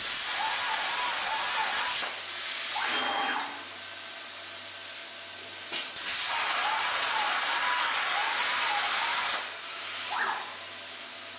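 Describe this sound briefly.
Unimig Razor Cut 45 plasma cutter at about 26 amps cutting 16-gauge mild steel on a CNC table: a loud, steady hiss of the arc and air.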